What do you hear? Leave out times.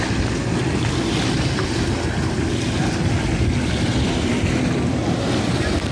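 Outdoor wind noise on a phone microphone, a steady low rumble, with faint sea ambience beneath it.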